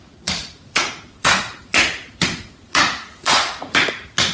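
A hand slapping a thigh to keep a steady beat, about two slaps a second, with a few quicker ones near the end.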